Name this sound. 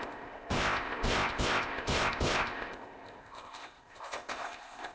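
gunshot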